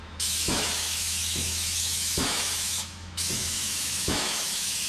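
Airless spray gun spraying black-tinted undercoating oil onto a rusted truck underbody: a loud hiss in two long bursts with a short pause about three seconds in. A low hum and a few dull knocks sound underneath.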